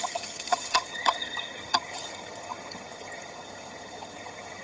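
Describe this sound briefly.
A brief hiss.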